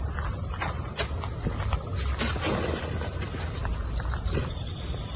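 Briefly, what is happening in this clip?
Steady, high-pitched chorus of insects such as crickets. Scattered scrapes and clicks of a shovel digging into soil and gravel sound through it.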